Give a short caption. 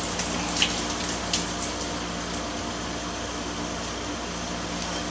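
Water pouring into a kitchen sink as a pot of cooked pasta is drained.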